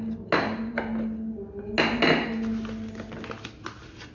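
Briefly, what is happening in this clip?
Eyeglass lens and frame being handled by hand, with a few sharp clicks and clinks of hard plastic or glass.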